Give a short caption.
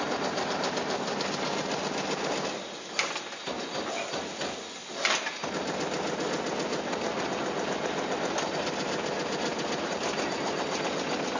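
Amada EMZ 3610NT CNC turret punch press punching sheet metal at high speed: a rapid, continuous rattle of punch strokes.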